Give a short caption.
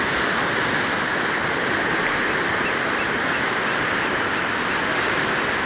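Ocean surf washing on a sandy beach, a steady rush of noise with no single wave standing out.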